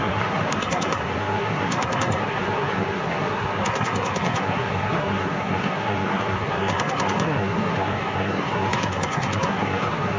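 Clicks from the keypad of an Envirotech APM 550 EL PM2.5 sampler's control module, coming in short clusters of rapid ticks every one to three seconds as an arrow key is pressed again and again. Under them runs a steady mechanical hum.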